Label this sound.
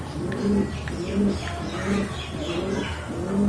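bird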